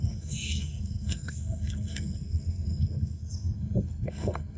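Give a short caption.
Macaques biting and chewing ripe mango close by: scattered wet clicks and smacks of eating over a steady low rumble.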